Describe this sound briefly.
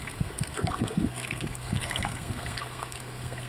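Shallow stream water trickling over rocks, with many small crackling clicks and a steady low hum underneath.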